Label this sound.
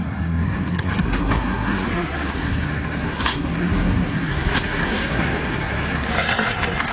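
garbage truck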